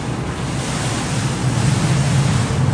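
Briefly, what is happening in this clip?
Steady rushing hiss of heavy rain.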